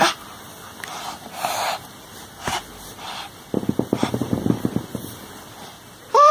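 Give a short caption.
Baby's breathy little grunts, mouth clicks and a creaky grunt.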